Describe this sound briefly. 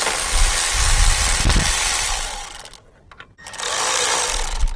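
Cordless electric ratchet running in four bursts.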